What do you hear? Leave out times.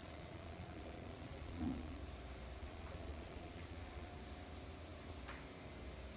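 A cricket chirping steadily in a fast, even, high-pitched pulsing rhythm.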